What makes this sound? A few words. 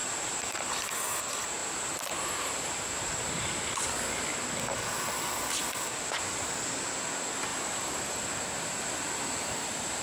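street ambience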